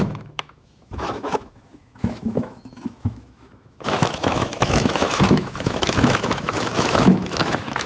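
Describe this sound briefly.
Packaging crinkling and tearing as new motor mounts are unwrapped by hand.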